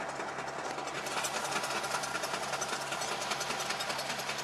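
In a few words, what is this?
tractor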